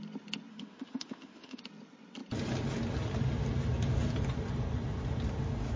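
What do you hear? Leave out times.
Kitchen knife chopping garlic on a plastic cutting board: sharp, irregular taps.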